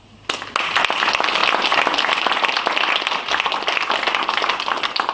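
Audience applauding, starting about half a second in and stopping abruptly near the end.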